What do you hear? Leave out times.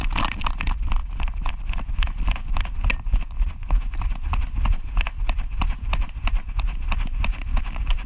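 A Boston Terrier runs on sand with a camera strapped to its back. The dog's gait jolts the camera, making rapid, irregular knocks over a steady low rumble of wind on the microphone.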